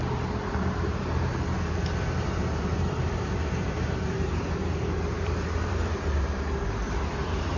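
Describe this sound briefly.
Trane XR13 central air-conditioner condensing unit running: a steady low hum of compressor and condenser fan.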